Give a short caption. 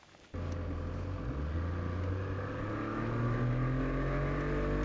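90 hp Evinrude E-TEC two-stroke outboard pushing an aluminium fishing boat.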